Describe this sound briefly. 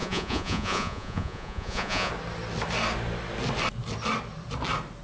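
Kitchen knife slicing through an aubergine and striking a wooden cutting board.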